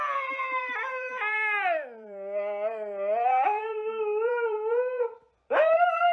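Husky howling: one long howl that rises and falls in pitch, then a short break about five and a half seconds in and a second howl.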